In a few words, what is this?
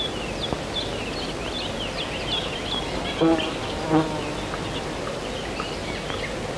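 songbird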